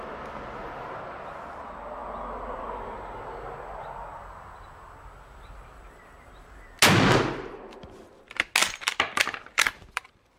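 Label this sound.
rifle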